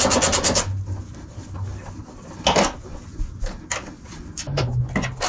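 Hand ratchet clicking rapidly, about ten clicks a second, as it turns a bolt on the motorcycle's rear fender bar. The clicking stops under a second in, a few single clicks follow, and fast clicking starts again near the end.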